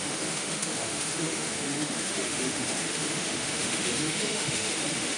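Steady rushing hiss of an N-gauge model steam locomotive and its container wagons rolling along layout track, with faint indistinct voices underneath.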